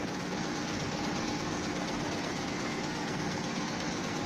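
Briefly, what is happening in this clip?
Schiffli embroidery machine running at speed: a steady, dense mechanical clatter from its long row of needles stitching.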